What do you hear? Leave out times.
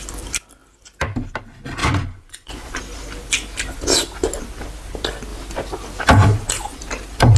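Hand-mixing rice with egg curry: moist squishing and sticky rustling, with clicks and knocks as plastic bowls are handled and set down on a wooden table.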